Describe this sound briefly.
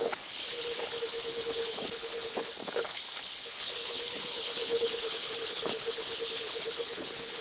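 Angle grinder fitted with a sanding disc, running and sanding the curved edge of a laminated wooden ring: a steady motor whine over a hiss of abrasive on wood, the whine dropping out now and then.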